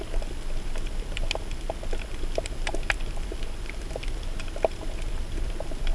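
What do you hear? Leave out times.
Underwater ambience over a shallow reef: many irregular sharp crackling clicks over a steady low rumble.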